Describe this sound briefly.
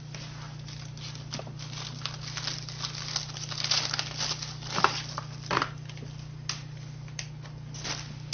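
Food wrap crinkling and rustling in irregular bursts as food is wrapped by hand, over a low steady hum.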